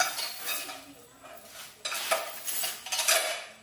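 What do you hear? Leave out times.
Rummaging through a woven basket of rope and hard odds and ends.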